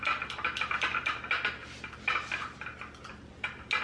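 A white plastic spoon stirring a potato-starch and egg-white mixture in a small glass bowl, clinking and scraping against the glass in quick, irregular taps with a slight glassy ring.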